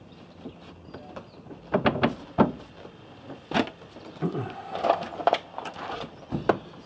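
Irregular knocks, bumps and rustling scrapes as a mattress is shifted and pressed down onto a wooden slatted bed frame.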